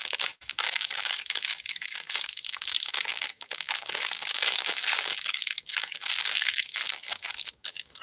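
Clear plastic wrapper of a trading card pack crinkling and tearing as hands pull it open, a dense crackle with a few short pauses.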